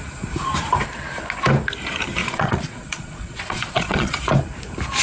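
Wooden tortilla press being handled: several sharp wooden knocks and clacks, the loudest a little under two seconds in.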